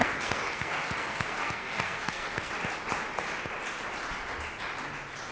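Audience applauding, dense clapping that slowly thins and dies away near the end.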